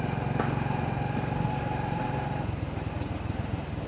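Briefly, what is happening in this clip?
Motorcycle engine running at low speed.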